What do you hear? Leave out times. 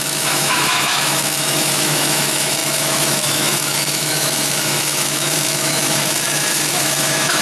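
MIG welding arc sizzling steadily, with a few sharp crackles over a low steady hum.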